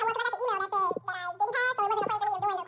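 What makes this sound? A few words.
voice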